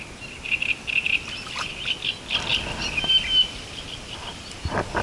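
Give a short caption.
Small birds chirping in quick series of short calls.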